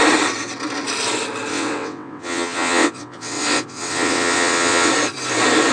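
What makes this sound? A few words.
wood lathe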